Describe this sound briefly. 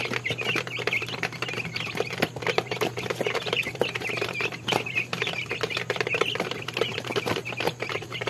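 A brood of young Rhode Island Red and Black Australorp chicks peeping continuously while pecking fast at the feed in a plastic feeder tray, many small ticks over the chorus.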